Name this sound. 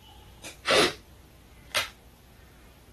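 sniff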